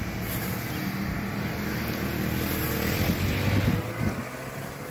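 A car driving past on the street: a low engine and tyre hum that grows, is loudest about three to four seconds in, then fades. Some wind on the microphone.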